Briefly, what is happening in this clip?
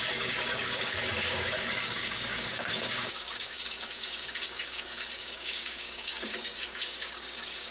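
Top-loading washing machine filling with water, a steady rushing hiss.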